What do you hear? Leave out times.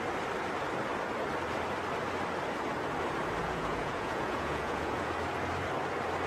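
Mountain river rapids: whitewater rushing steadily in an even, dense hiss of water.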